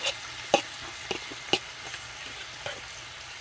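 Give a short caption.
Beef and cabbage stir fry sizzling steadily in a cast-iron skillet.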